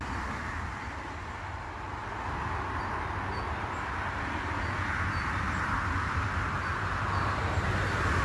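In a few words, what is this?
road traffic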